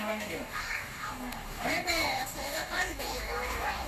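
Several voices, children's among them, chattering and talking over one another.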